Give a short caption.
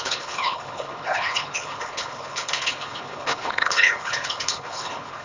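Table tennis rally: a ping pong ball clicking off the paddles and the table, mixed with short high squeaks that fall in pitch.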